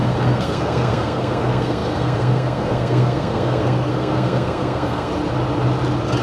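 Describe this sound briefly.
Ginning plant machinery running with a steady low hum.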